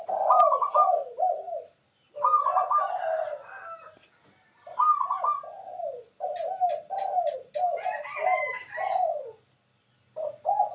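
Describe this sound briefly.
Spotted doves cooing, phrase after phrase.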